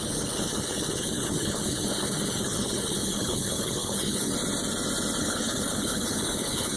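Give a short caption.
A freshly installed 4.7-litre V8 in a Dodge Durango running steadily on its first run after the swap, heard close up at the front of the engine.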